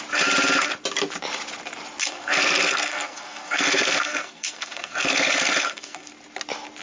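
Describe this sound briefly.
Sewing machine stitching in about ten short stop-start runs with pauses between, working slowly through thick layers of denim and piping.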